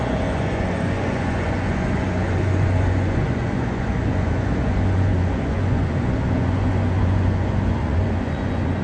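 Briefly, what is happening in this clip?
The diesel engines of a DR3100 diesel multiple unit running with a steady low hum.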